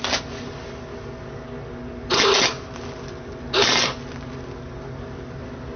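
Electric arc welder striking two short welds on thin metal rods, each a loud crackling sizzle of under half a second, about a second and a half apart.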